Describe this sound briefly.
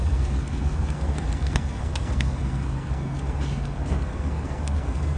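Meat sizzling on the wire rack of a charcoal grill, the dripping fat crackling and spitting in many sharp pops over a steady hiss, with a low rumble underneath.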